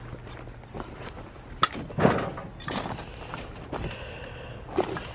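Footsteps crunching on gravel and scattered scrap, irregular, with a sharp click a little under two seconds in.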